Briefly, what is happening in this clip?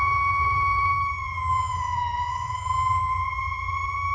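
Fire engine siren wailing slowly up and down around one pitch.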